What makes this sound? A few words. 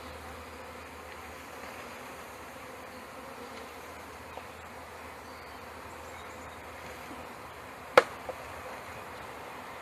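bees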